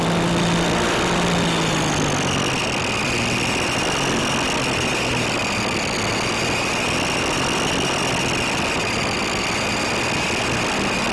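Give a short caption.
Electric motor and propeller of a GWS Beaver RC model plane, heard up close from on board.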